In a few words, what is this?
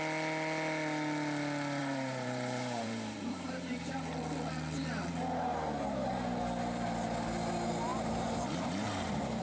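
fire pump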